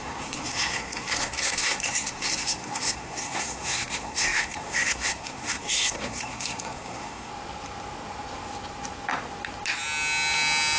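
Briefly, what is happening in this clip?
Dremel rotary tool with a cutting disc running at high speed and cutting into the plastic housing of an electric toothbrush.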